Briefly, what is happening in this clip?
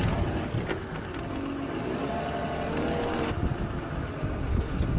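A wheel loader's diesel engine runs and revs as the machine drives and works its hydraulic loader arms, its pitch rising and falling.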